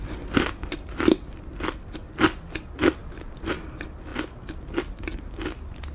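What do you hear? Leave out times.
Close-miked chewing of crunchy kaki-no-tane rice crackers.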